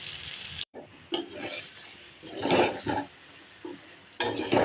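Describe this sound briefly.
Parboiled potato pieces frying in hot mustard oil in a kadai, sizzling loudly while a metal spatula scrapes and turns them against the pan.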